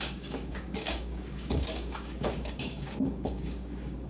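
Plastic wrap crinkling and crackling in short separate bursts as it is pressed and smoothed over the rim of a stainless steel mixing bowl, about six crackles over four seconds.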